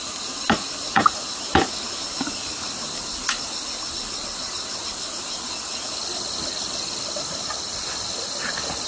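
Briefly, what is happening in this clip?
A steady, high chorus of crickets. Over it come sharp knocks.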